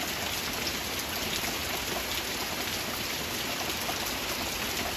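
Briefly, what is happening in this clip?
Steady heavy rain: a dense, even hiss of falling rain with scattered individual drop ticks, unchanging throughout.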